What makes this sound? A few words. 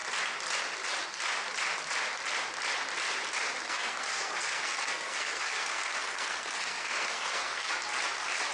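applause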